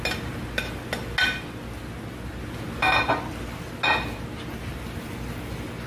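A utensil knocking and clinking against a cooking pot: several sharp ringing taps, the loudest about a second in, then two longer clatters around two and a half and three and a half seconds in.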